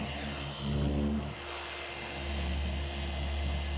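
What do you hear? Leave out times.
Rupes polisher with a microfiber cutting pad running steadily at speed 4, cutting out 2000-grit wet-sanding scratches in car paint.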